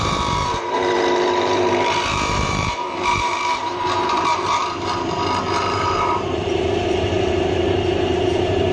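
Wood drilling machine with a 2 hp three-phase electric motor running under load, its bit cutting a long slot in a wooden block as the table slides; the steady tones shift in pitch and mix as it works. The sound cuts out abruptly for a moment near the end and comes back quieter.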